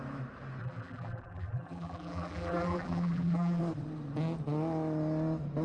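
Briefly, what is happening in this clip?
Rally hillclimb cars driven hard through bends, one after another. The engines rev up repeatedly, and the pitch drops sharply at each gear change or lift. Light tyre squeal can be heard.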